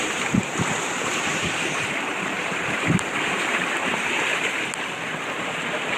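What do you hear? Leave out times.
Water rushing and splashing along the hull of a small timber sailing yacht under way, a steady wash with a couple of low slaps. Four sharp clicks stand out over it.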